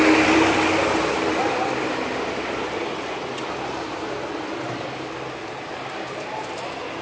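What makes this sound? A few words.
truck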